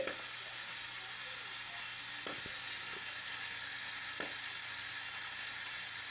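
Lego Technic 7-plus-reverse dual-clutch sequential gearbox shifting up through the gears, with a sharp click at each shift about every two seconds, four in all, over a steady hiss.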